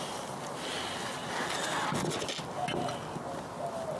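Steel wheel rim knocking and clinking lightly against the wheel studs as a heavy wheel and tire is worked onto the hub, with a few scattered knocks in the second half.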